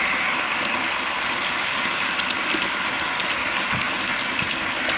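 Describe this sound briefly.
Small live-steam garden-railway locomotive running, heard from on board: a steady steam hiss with fast clicking from the engine and wheels on the track.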